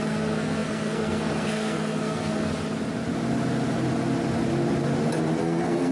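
A steady mechanical hum of several fixed tones, with one sharp click a little past five seconds in.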